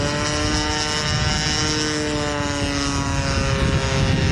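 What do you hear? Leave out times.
Converted Homelite 30cc two-stroke gasoline engine, fitted with a bigger Walbro carburetor and a Pitts-style muffler, running in a giant-scale RC Carl Goldberg Giant Tiger flying overhead. Its note falls and rises in pitch several times as the plane passes and manoeuvres.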